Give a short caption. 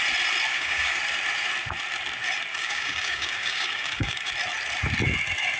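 Hurricane firework fountain burning with a steady hiss of sparks that slowly weakens.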